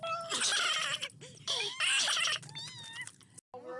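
A Siamese-type cat yowling and meowing in a run of wavering calls. Two of them are loud and harsh, about half a second and two seconds in. The sound stops abruptly shortly before the end.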